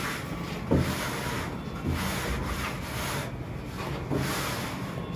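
Long straightedge (fanti) scraping across wet cement plaster on a wall in a series of back-and-forth strokes, about one a second, ruling the plaster off level.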